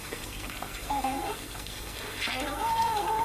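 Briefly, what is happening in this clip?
Pet rabbits nibbling pellets from an open hand, with small crunching clicks and rustles.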